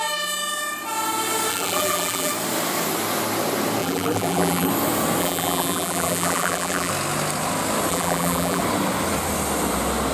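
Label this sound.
emergency siren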